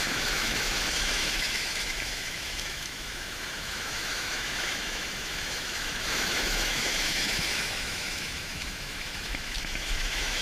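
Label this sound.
surf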